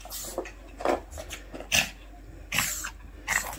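A small dog rubbing itself dry against a fleece blanket and nosing into it: irregular rustling and scuffing of fabric, with a few louder scuffs or sniffs about a second apart.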